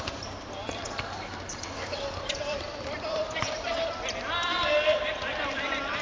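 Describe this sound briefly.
Football players shouting and calling to each other across the pitch, with scattered sharp thuds of the ball being kicked and bouncing on the hard court surface.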